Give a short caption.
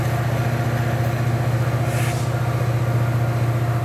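Diesel freight locomotive engine running steadily, a loud low drone that holds even throughout.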